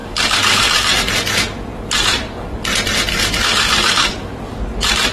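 Camera shutters firing in rapid bursts: four runs of fast clicking, the longest about a second and a half, with short pauses between them.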